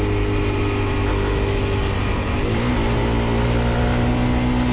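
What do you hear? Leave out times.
Suzuki GSX-R125 single-cylinder engine pulling the bike along, its pitch climbing and dropping sharply several times as it goes through the gears.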